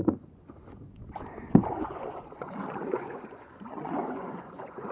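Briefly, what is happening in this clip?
Kayak paddle strokes splashing and swishing through the water in two bouts, with a few sharp knocks in between.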